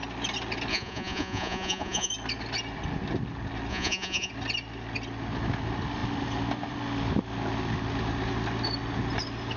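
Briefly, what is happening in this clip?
Yanmar 3TNV88 three-cylinder diesel of a New Holland E355R compact excavator running steadily as the machine travels on rubber tracks over gravel.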